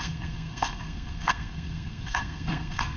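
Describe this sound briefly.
Finger-pump spray bottle of leave-in hair repair spray giving about five short spritzes, misting the spray onto a comb.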